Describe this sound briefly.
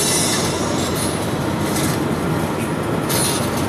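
Steady road and wind noise inside a moving Ford Excursion, with spells of sharper hiss that come and go a few times.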